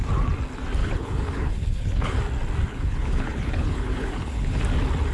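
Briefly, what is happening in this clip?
Mountain bike riding fast down a dirt trail: wind buffeting the microphone over the rolling of the tyres, with occasional knocks as the bike hits bumps.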